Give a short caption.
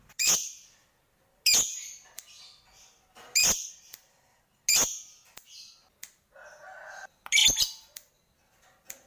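Lovebird calling.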